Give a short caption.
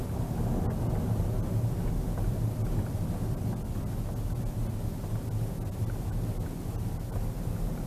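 Škoda Superb II's 3.6-litre VR6 and its tyres on a snow-packed road, heard from inside the cabin as a steady low rumble with a faint engine tone drifting up and down.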